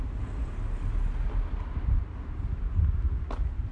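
Outdoor street ambience while walking: a low, uneven rumble, with one sharp click a little before the end.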